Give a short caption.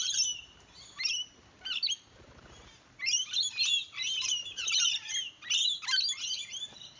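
A flock of rainbow lorikeets screeching and chattering in bursts of harsh, rapid calls, with short pauses between the bursts.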